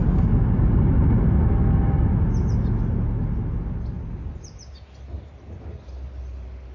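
Small birds chirping: short high calls that slide downward, in twos and threes, a couple of seconds apart. Under them, a low rushing noise is loudest in the first half and fades away just past the middle.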